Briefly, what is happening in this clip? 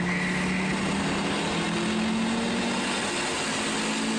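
1984 Audi 4000 race car's engine running hard on track, heard from inside the stripped, roll-caged cabin. Its pitch climbs and drops several times as the car is driven through the gears.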